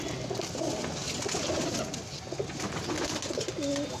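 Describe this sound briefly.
Domestic pigeons cooing.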